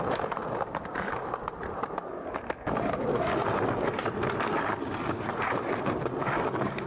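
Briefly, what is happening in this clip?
Skateboard wheels rolling steadily over concrete and brick pavement, with frequent clicks and knocks from the boards.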